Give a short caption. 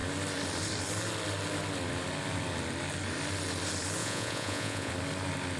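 Several two-stroke backpack brush cutters running together at high speed, their engine notes wavering up and down against each other as their nylon trimmer line cuts grass.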